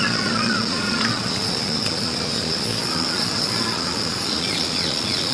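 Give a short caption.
Outdoor ambience: a steady high insect drone over a low steady hum.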